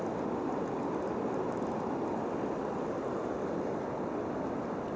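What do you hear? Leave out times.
Fast river current rushing over rocks, a steady, even noise.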